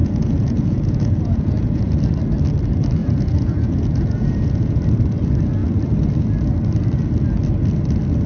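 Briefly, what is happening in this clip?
Steady, loud low rumble of a Boeing 737-800's CFM56-7B engines and rushing airflow, heard inside the passenger cabin during the climb after takeoff.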